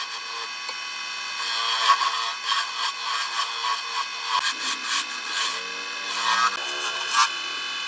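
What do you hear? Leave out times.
Turning chisel cutting into a spindle of wood spinning on a wood lathe: a continuous scraping hiss of shavings peeling off, swelling and easing as the tool is pressed in and moved along.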